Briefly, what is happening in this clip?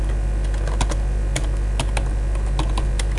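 Computer keyboard typing: irregular, scattered key clicks over a steady low hum.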